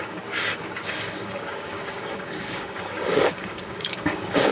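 A pot of green mussels boiling on a gas stove, a steady bubbling. A few short slurps cut through it, the two loudest in the second half, as the cooking broth is tasted.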